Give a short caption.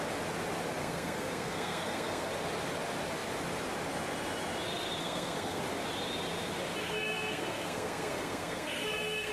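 A steady, even hiss of terminal and crowd ambience with indistinct voices, broken by a few short, faint high tones.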